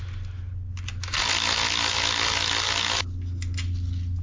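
Ryobi cordless power ratchet running in a single burst of about two seconds, starting a little over a second in, with a few sharp clicks before and after it. A steady low hum sits underneath.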